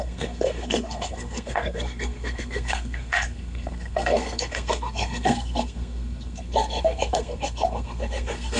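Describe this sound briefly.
Dog gnawing on a dried beef cheek roll: faint, irregular crunching and clicking of teeth working the hard chew.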